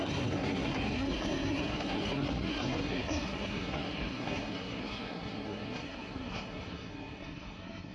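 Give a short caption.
Train of passenger coaches rolling past, wheels clacking over rail joints and points in an uneven rhythm over a rumble.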